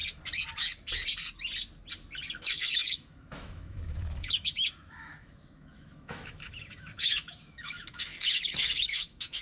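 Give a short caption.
A flock of budgerigars chattering and warbling in rapid high chirps, in bursts with short lulls between them.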